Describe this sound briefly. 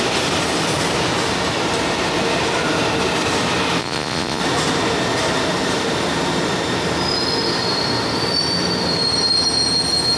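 São Paulo Metro Line 1 train (set I06) pulling into the station from the tunnel: a loud, steady rumble of wheels on rail, with wheel squeals that slide in pitch as it enters.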